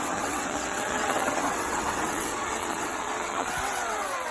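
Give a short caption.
Homelite 14-inch 9-amp corded electric chainsaw cutting through a fallen locust limb, its motor whine dipping and recovering as the chain bites into the wood.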